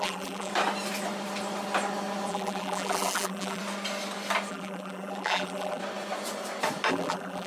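Wooden knocks and clatters as a slatted wooden folding chair is set down on a tile floor and its frame is shifted and unfolded, about six separate knocks over a steady low hum.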